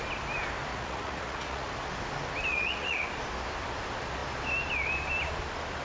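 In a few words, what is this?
bird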